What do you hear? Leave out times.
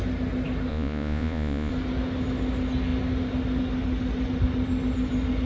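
Class 156 diesel multiple unit pulling away down the line, its underfloor diesel engines giving a steady drone over low rumble.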